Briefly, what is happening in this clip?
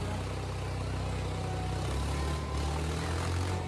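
Diesel engines of a Kubota 5501 and a New Holland 3600 tractor running hard under heavy load, pulling against each other in a tug-of-war, with the engine pitch rising and falling.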